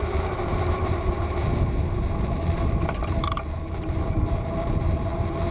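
Steady wind rush and tyre rumble from a bicycle rolling along a paved path, picked up by a camera mounted on the bike. There is a brief higher squeak a little past halfway.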